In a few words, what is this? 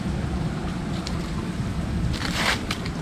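footsteps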